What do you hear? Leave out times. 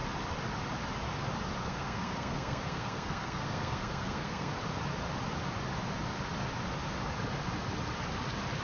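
Waterfall water rushing steadily.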